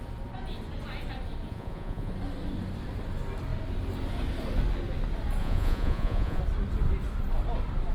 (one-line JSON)
{"title": "Hsinchu Station - In the station hall", "date": "2017-01-16 10:17:00", "description": "In the station hall, Traffic sound, Station Message Broadcast sound", "latitude": "24.80", "longitude": "120.97", "altitude": "28", "timezone": "GMT+1"}